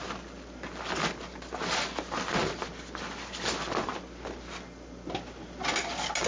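Gear being rummaged through and pulled out of the main compartment of a rubberized canvas backpack: rustling, scraping and scattered knocks, the loudest a sharp knock about two and a half seconds in.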